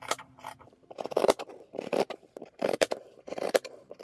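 Large fabric scissors snipping through cloth and a paper pattern: a quick, irregular run of short crunching cuts, two or three a second.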